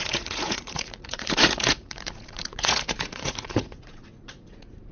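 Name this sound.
foil wrapper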